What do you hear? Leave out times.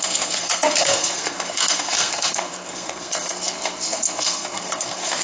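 Hyacinth macaw bathing under a thin stream from a kitchen tap in a stainless steel sink: steady running water with an irregular patter of splashes as she ruffles and shakes her wet feathers, and a few louder splashes as she flaps.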